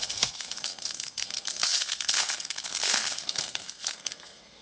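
Foil wrapper of a Panini Adrenalyn XL trading-card packet crinkling and crackling as it is opened and the cards are pulled out; the crackle fades away near the end.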